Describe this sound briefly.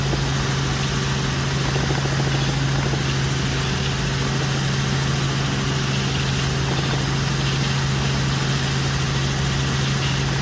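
Helicopter in cruising flight heard from inside the cabin: a steady, loud drone of rotor and engine, with a strong low hum under a rushing noise.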